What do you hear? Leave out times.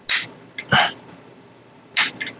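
Sharp plastic clicks and knocks from a screwdriver working apart a Bosch cordless drill battery pack's case and freeing the cell pack.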